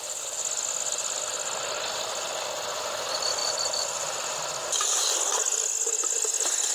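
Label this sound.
insects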